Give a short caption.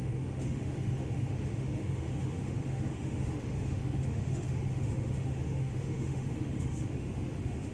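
Car being driven on the road.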